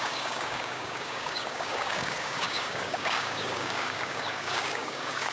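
Water lapping and trickling: a steady wash with small splashes.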